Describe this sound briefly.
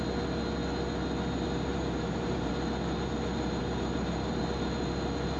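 Long Island Rail Road DE30AC diesel-electric locomotive idling at the platform: a steady engine rumble with constant whining tones.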